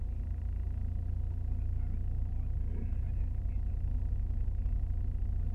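Steady low rumble inside a car's cabin, picked up by a dashcam while the car stands in traffic: the engine idling.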